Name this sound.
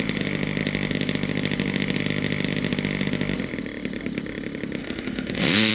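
model airplane engine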